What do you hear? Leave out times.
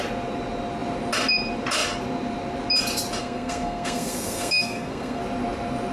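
Touchscreen control panel of a glue dispensing machine giving a short high beep at each key press as settings are keyed in, about ten beeps at irregular intervals, some with sharp taps or clicks. A steady low hum runs underneath.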